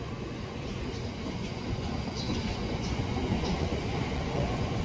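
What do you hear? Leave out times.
Freight train passing close through a station.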